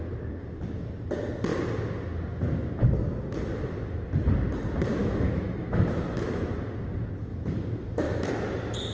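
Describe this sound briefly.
Squash rally: a squash ball struck by rackets and smacking off the court walls and floor again and again, each hit a sharp crack.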